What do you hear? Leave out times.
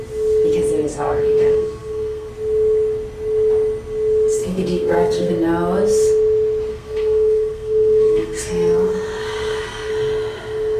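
Quartz crystal singing bowl sounding one steady, pure tone as its rim is rubbed.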